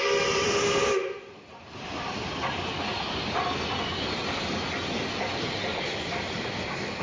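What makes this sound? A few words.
model train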